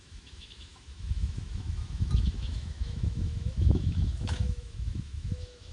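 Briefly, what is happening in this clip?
Low rumbling handling noise with a few knocks as a stemmed wine glass is worked into a crocheted cotton holder and set down on a wooden table.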